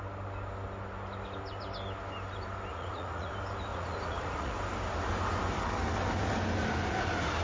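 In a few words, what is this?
freight train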